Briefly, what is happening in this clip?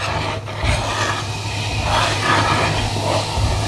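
Wooden spatula stirring hot milk and sugar in a non-stick pan on a gas burner: a steady hiss with the spatula scraping and a few light knocks against the pan.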